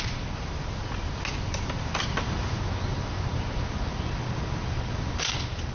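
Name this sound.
airsoft rifle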